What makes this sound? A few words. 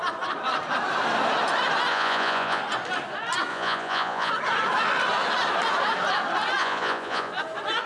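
audience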